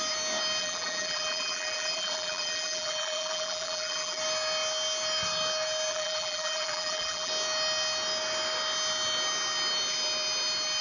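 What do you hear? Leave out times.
Canless Air O2 Hurricane cordless electric air duster running flat out while blowing dust out of a cabinet: a steady high-pitched motor whine over rushing air.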